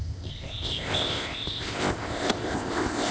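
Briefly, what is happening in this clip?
A few faint bird chirps over quiet forest.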